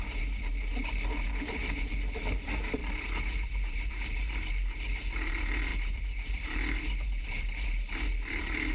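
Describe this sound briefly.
Rock-crawling buggy's engine running with a steady low rumble.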